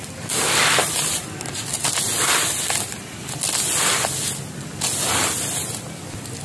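Hands crumbling dry, dusty concrete chunks into a plastic basin: repeated gritty crunching as the pieces break, with grit and powder sifting down, about once a second, and a few sharp clicks of hard bits snapping.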